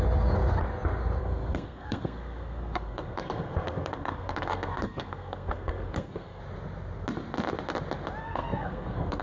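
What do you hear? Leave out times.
Fireworks display.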